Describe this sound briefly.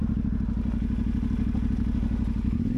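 Adventure motorcycle's parallel-twin engine running steadily under the rider, with one brief rev that rises and falls.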